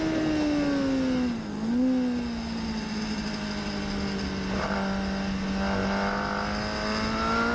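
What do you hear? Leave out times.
Kawasaki ZX-10R's inline-four engine at race pace.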